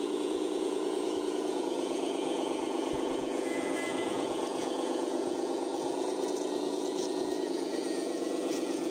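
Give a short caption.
Miniature RC truck's motor and drivetrain running steadily under load.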